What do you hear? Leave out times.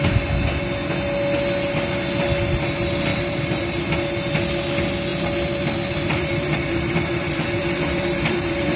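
Heavy lathe running, turning a large steel cylinder against the cutting tool: a steady machine hum with a steady mid whine and a higher whine over a hiss.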